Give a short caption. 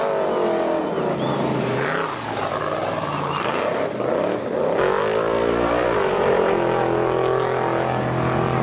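Off-road race vehicle engines revving hard, their pitch sweeping up and down again and again.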